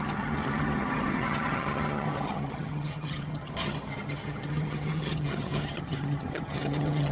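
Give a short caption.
Takeout food containers and a plastic bag being handled inside a car cabin: scrapes, rustling and a few sharp clicks. Underneath is a steady low hum with two slow swells of passing traffic, and faint voices now and then.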